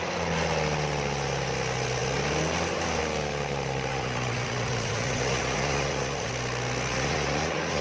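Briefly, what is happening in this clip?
Mahindra 575 DI tractor's four-cylinder diesel engine labouring under the load of an overloaded soil trailer on a slope, its pitch rising and falling over and over.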